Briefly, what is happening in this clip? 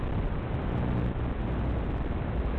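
Motors and props of a Baby Ape Pro 3-inch FPV quadcopter buzzing under a thick hiss, the pitch rising and falling with the throttle.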